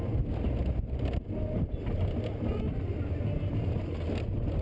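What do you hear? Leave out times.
Honda GoldWing GL1500's flat-six engine running steadily at low speed as the bike rolls over a rough gravel track, with road and wind noise, heard from a helmet-mounted camera.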